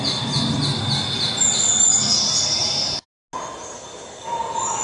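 Small animals chirping: short, falling high chirps repeat about three times a second, with a higher, drawn-out call over them. About three seconds in the sound cuts out briefly, and a different run of lower, rising chirps follows.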